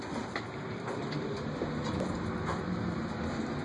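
Elevator running: a steady low hum and rumble, with a few light clicks.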